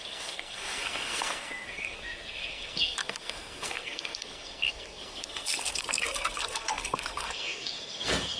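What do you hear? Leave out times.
Thin aluminium soda-can pieces clicking and crinkling as they are handled and fitted together, with liquid being poured.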